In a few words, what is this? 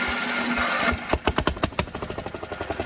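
engine starter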